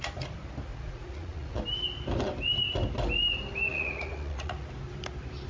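Light knocks and taps of a small hinged door and its metal hinges being pressed and set into their opening by hand, the loudest knock about three seconds in. Around the middle, four short high chirps sound one after another.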